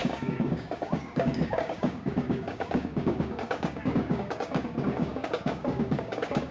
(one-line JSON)
{"title": "Washington Park, South Doctor Martin Luther King Junior Drive, Chicago, IL, USA - drums at end of parade route", "date": "2013-08-10 15:15:00", "description": "Walking the after the Bud Biliken Day parade. Listening to the drums of high school students.", "latitude": "41.79", "longitude": "-87.61", "altitude": "185", "timezone": "America/Chicago"}